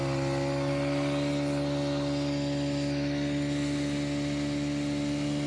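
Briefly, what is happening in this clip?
Engine of a motorized watercraft towing a banana boat.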